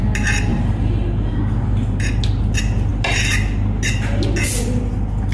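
Cutlery and dishes clinking and knocking on a restaurant table during a meal, over a steady low hum, with a brief hiss near the end.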